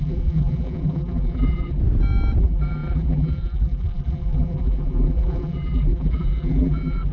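Paragliding variometer beeping in short pitched tones about every two-thirds of a second, in two runs a couple of seconds apart, with a couple of lower beeps in the middle of the first run. The beeping signals that the glider is climbing in lift. Heavy wind rush on the microphone runs underneath and is the loudest sound.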